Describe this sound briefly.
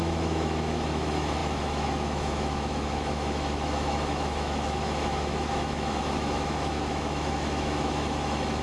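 Cessna 172's engine and propeller droning steadily.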